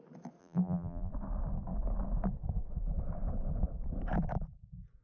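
A sudden knock about a second in, then about four seconds of loud rumbling, crackling handling noise from the phone being jostled and rubbed right at its microphone, cutting off abruptly near the end.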